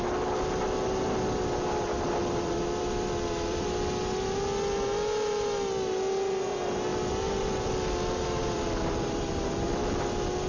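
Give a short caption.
Electric motors and propellers of a small FPV multirotor drone whining steadily in flight.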